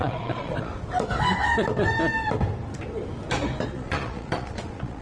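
A rooster crows once, a call of a little over a second that holds a steady pitch before cutting off. A few sharp knocks sound before and after it.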